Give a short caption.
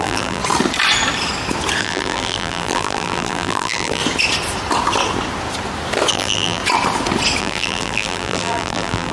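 Doubles tennis point on a hard court: a serve.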